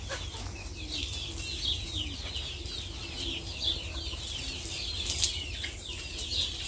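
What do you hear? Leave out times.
Domestic chickens clucking.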